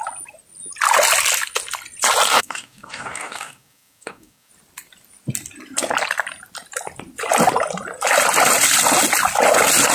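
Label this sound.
water splashing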